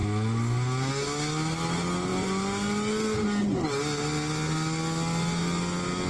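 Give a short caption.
Supercharged R53 Mini Cooper S four-cylinder exhaust through a Flowmaster Super 10 muffler, with the cat and resonator removed, heard from inside the cabin with a window half down.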